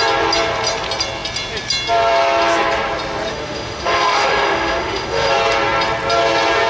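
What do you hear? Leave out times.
Diesel locomotive's air horn on an approaching CSX coal train sounding a series of blasts, a chord of several notes.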